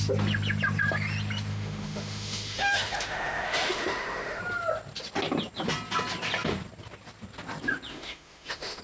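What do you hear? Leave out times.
Domestic chickens clucking in a wooden coop, with scattered knocks and rattles from handling the birds and the coop.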